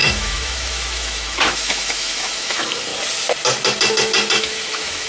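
Quinoa stir-frying in olive oil in a hot pan: a steady sizzle, with a utensil knocking against the pan as it is stirred, in a quick run of knocks about three and a half seconds in.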